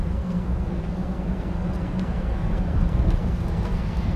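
Steady low city rumble with a faint hum and a few light ticks, swelling briefly near the end.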